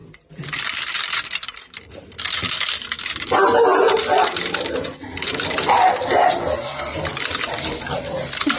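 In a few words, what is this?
dog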